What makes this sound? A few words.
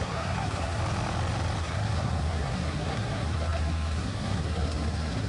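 radial aircraft engine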